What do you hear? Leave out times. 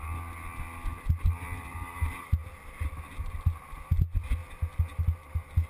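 Small youth dirt bike engine revving up and down as it is ridden over a bumpy trail. Heard from a helmet-mounted camera, with wind buffeting and frequent sharp knocks from the bumps.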